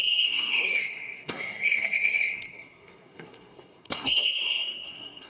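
Plastic whistles blown in three long, warbling blasts, each one started by a sharp crack.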